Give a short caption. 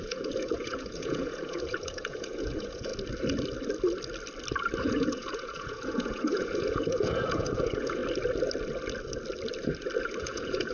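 Muffled, churning water noise as heard by a camera held underwater, rising and falling irregularly, with a few brief clicks.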